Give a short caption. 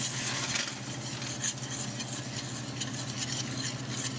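A butter, flour and milk roux sizzling in a stainless steel pot as it is stirred, the utensil scraping and clicking against the pot.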